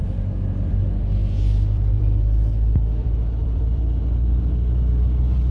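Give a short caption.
Steady low engine and road drone heard from inside a car's cabin while driving.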